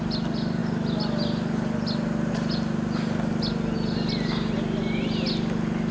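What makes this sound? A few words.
birds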